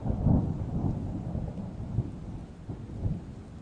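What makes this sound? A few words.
thunder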